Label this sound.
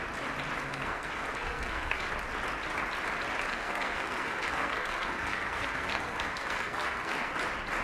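applause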